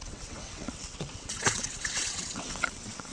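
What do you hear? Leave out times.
Gusty wind buffeting the microphone over choppy water, with small waves lapping against the boat's hull and a few faint clicks.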